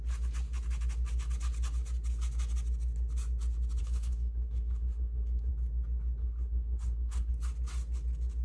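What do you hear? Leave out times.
Paintbrush dabbing and stroking paint in quick, repeated strokes.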